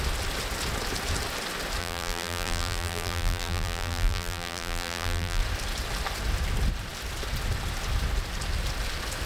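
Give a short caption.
Heavy rain pouring steadily onto pavement, a loud, even hiss.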